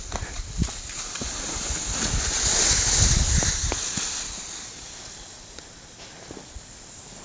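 Skate skis hissing over groomed snow, swelling as the skier passes close and then fading as they glide away. A few low thumps near the start.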